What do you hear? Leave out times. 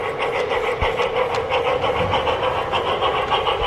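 Sound unit of a garden-scale model steam locomotive.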